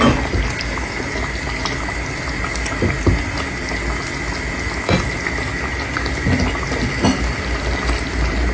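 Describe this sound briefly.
Curry simmering in a pan, with scattered clicks and scrapes of a spatula stirring fish pieces in the sauce.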